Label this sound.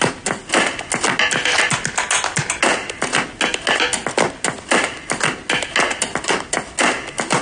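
clapping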